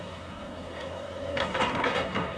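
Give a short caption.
Komatsu PC200 excavator bucket digging into demolition rubble.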